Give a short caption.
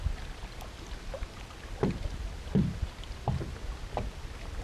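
Small waves lapping and slapping against a fishing boat's hull in quick, irregular knocks, over a steady low rumble.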